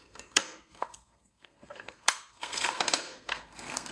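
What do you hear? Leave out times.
Thin plastic packaging crinkling and rustling as a toy bubble gun is unpacked, in three bouts, with scattered clicks and knocks of hard plastic parts and bottles being handled in between.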